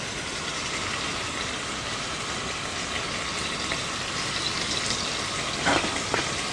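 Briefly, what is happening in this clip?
Seasoned chicken pieces sizzling steadily as they brown in hot oil in a heavy pot.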